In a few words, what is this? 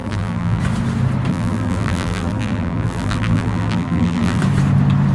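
footsteps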